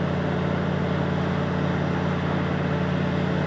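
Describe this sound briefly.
Diesel multiple-unit train running steadily at idle, a constant low engine drone. A few short clicks and brief hisses sound over it.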